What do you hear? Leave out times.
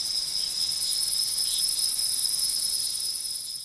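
Night-time insect chorus.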